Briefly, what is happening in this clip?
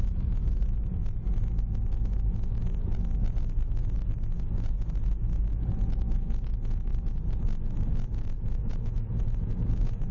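Car running along a winding road, heard from inside the cabin: a steady low rumble of engine and tyre noise, with wind noise on the microphone.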